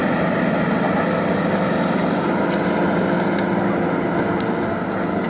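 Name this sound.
diesel engine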